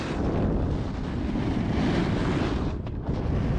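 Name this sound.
snowboard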